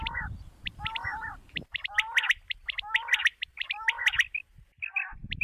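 Quail calling over and over in quick phrases of short notes, about two phrases a second, with low rumbling underneath at the start and again about five seconds in. This is a recorded quail call of the kind played as a lure for quail hunting.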